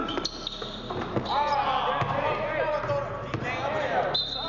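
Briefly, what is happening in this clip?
Basketballs bouncing on a hardwood gym floor during practice, a scatter of sharp bounces amid players' voices, echoing in a large gym.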